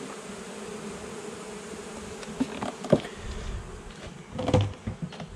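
Honey bees buzzing steadily around an open hive, with a few sharp clicks and knocks of hive-tool handling about two and a half and four and a half seconds in.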